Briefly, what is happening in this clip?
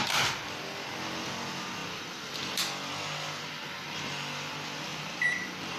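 LG microwave oven, working again after a no-power repair: the door shuts with a clunk and three keypad beeps set it.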